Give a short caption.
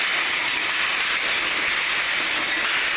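Wire-mesh weaving machine running, weaving wire mesh: a continuous, even mechanical clatter of rapid clicks.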